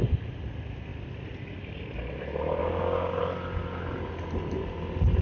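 Motorcycle riding in traffic: wind buffeting the helmet-mounted microphone over the low sound of the engine. A held, slightly wavering tone rises out of it about halfway through and lasts about two seconds.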